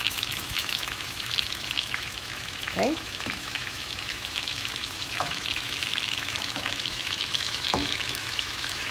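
Shell-on shrimp frying in garlic butter and oil in a pan: a steady sizzle full of fine crackling pops.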